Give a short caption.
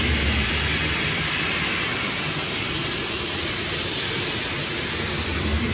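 Steady hiss of an automated PVC tarpaulin eyeleting and cutting machine running.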